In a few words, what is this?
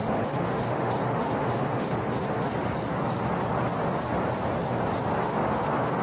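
chirping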